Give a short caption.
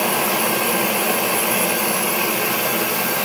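Gas forge burner running with a steady rush while a 1045 steel block heats inside.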